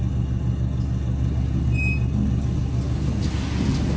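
Steady low rumble of a lift car travelling, with a short high beep about two seconds in. Near the end a rattly noise builds as the lift arrives at a floor.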